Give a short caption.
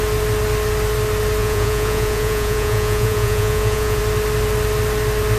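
Steady background hum with a constant mid-pitched tone over it, unchanging throughout.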